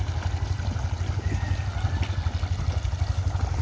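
Irrigation water gushing from a plastic pipe outlet and spreading over a flooded field. Under it runs a steady, low, rapidly throbbing hum.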